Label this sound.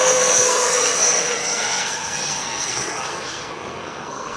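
RC jet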